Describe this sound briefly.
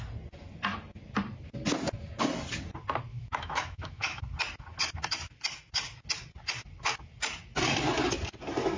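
Close-up handling of skincare bottles and plastic containers: scattered sharp clicks and taps.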